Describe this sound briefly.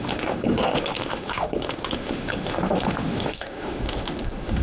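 A person biting and chewing pieces of spicy braised pig's tail, heard up close as a steady, irregular run of short clicks and smacks.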